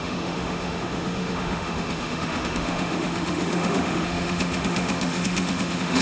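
Engine of a GasGas TXT Boy youth trials motorcycle running at a steady low pitch, getting gradually louder as the bike comes closer. A rapid ticking joins it from about halfway.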